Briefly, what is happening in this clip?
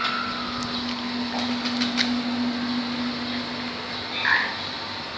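Short squeaky calls of a small animal, several of them at irregular intervals, over a steady low hum.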